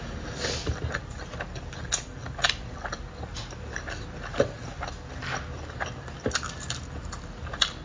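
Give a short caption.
Close-miked eating of grilled skewered food.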